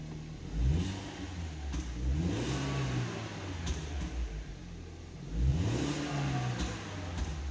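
A BMW 118i's four-cylinder petrol engine, heard from inside the cabin, idles and is then revved three times. Each time the pitch climbs, holds briefly and falls back toward idle, the blips reaching about 3,000 rpm.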